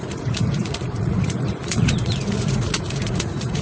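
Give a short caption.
Pigeons cooing, with scattered light clicks and taps throughout.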